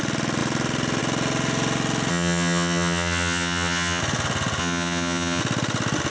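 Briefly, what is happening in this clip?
1957 Staub PP3B walk-behind tractor with a rotary tiller running as it churns into a mound of soil. Its engine note rises and falls as the load changes.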